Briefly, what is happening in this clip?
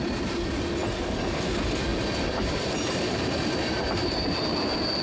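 Steel wheels of a freight train of tank cars squealing as they roll through a curve: a steady high-pitched squeal with a lower tone beneath it over the running noise of the cars, and short clacks at irregular intervals as wheels pass over the rail joints.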